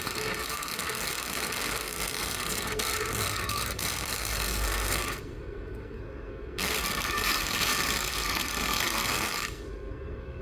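Wire-feed welder arc crackling and hissing while tacking a swing arm onto a go-kart's steel tube frame. One run of about six seconds, a short pause, then a second run of about three seconds.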